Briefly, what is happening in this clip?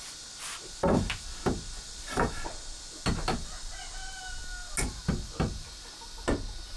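Cordless drill driving screws into wooden boards in several short whirring bursts, with knocks and clatter of wood being handled in between.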